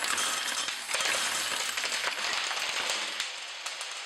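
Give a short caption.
A large number of metal coins poured onto a wooden shelf, clattering and jingling continuously as they pile up and scatter.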